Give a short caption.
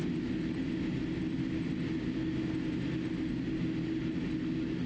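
Cabin noise inside a Boeing 787-8 airliner taxiing on the ground: a steady low drone with a constant hum.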